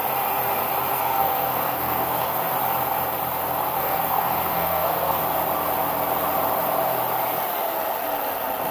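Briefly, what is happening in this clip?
Corded electric jigsaw running steadily as its blade shaves a blue foam block, its motor whine wavering slightly with the load.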